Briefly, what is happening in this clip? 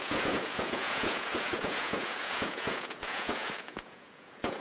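Geisha 1666 Airforce Display Box, a double-compound firework battery, firing a rapid, continuous barrage of shots and crackling star bursts.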